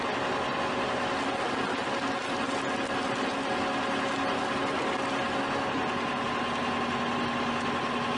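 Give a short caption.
Hydraulic firewood splitter running with a steady mechanical hum from its drive, with a few knocks and cracks as the ram forces log rounds through the splitting grid.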